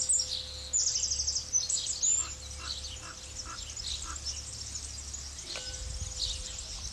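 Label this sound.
tuning fork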